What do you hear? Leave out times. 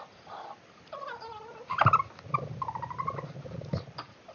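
Girls' stifled giggling and squeaky, wordless vocal noises while drinking sparkling water.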